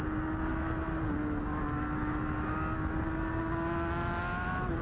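Motorcycle engine running under way, its note climbing slowly as it pulls, with a brief drop in pitch shortly before the end. A heavy low rumble sits under the engine note.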